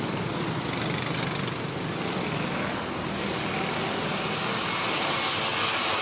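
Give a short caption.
Steady road-traffic noise.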